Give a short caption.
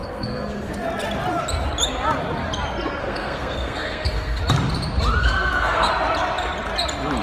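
Volleyball match sound in a large, echoing gym: players' and spectators' voices blend into a steady background, with a few sharp volleyball hits spread through it.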